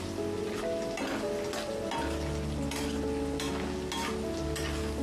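A spatula stirs peanuts, diced potatoes and onions frying in oil in a pan. It scrapes and taps the pan in regular strokes, about one every half-second to second, over a steady sizzle.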